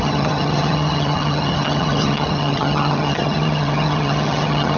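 Small fishing boat's engine idling with a steady hum, and a few short sharp clicks and knocks over it during the middle of the stretch.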